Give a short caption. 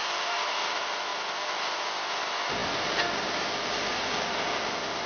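Beef and onion-spice masala frying in an aluminium pressure cooker: a steady sizzling hiss with a wooden spatula scraping and stirring in the pot.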